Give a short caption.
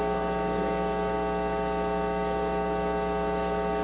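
Steady electrical mains hum: a constant buzz made of many fixed tones, with nothing else over it.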